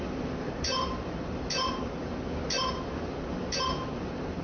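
Interval timer app giving five short chiming beeps, one a second: the countdown to the end of a Tabata work interval.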